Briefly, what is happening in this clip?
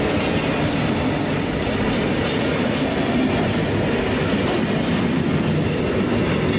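Freight train of intermodal container flat wagons rolling past, with a loud, steady noise of steel wheels running on the rails.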